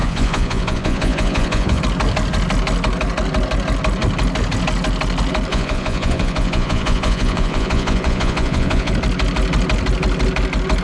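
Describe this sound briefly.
Small inboard diesel engine of an open fishing boat running steadily under way.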